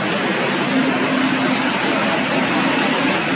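Steady, even hiss of outdoor background noise with a faint low hum underneath, holding at one level with no distinct sound events.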